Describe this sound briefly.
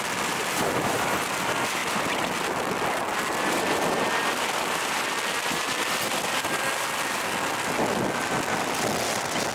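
Heavy, steady wind rushing over the microphone of a phone carried on a moving motorbike at highway speed.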